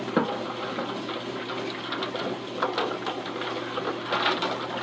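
Wooden paddle stirring horchata and ice cubes in an aluminium pot: liquid sloshing, with ice knocking against the paddle and the pot's side, one sharp knock a little under half a second in.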